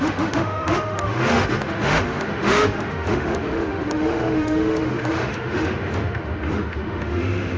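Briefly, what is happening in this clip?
Grave Digger monster truck's supercharged V8 revving hard, its pitch climbing and falling again and again as it is driven at the dirt jumps.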